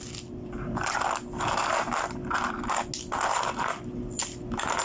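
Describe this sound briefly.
Small hard plastic toy pieces, tiaras, hair bands and bead necklaces, clicking and clattering against each other and a plastic toy case as they are handled and lifted out.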